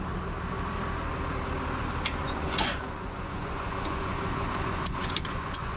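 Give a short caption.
Farm tractor's diesel engine running steadily at a constant speed, a deep even drone.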